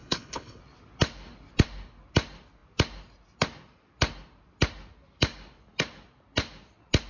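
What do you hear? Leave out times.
Hand hammer forging a red-hot knife blade of aircraft bolt steel on a steel anvil block.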